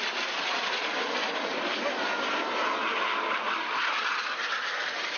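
Northrop F-5E Tiger II jets flying past, their twin General Electric J85 turbojets making a steady rushing jet noise, with a faint falling whine near the middle.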